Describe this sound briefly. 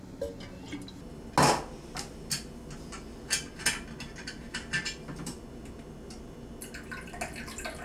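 Kitchen clatter.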